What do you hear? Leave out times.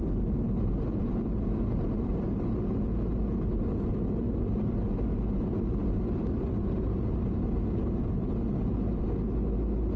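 Motor vehicle on the move: steady engine and road noise with a heavy low rumble and no break or change.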